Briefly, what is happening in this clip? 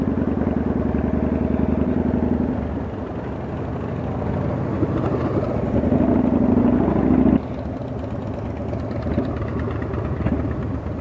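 Kawasaki VN900 V-twin cruiser engine running at low speed in slow group traffic.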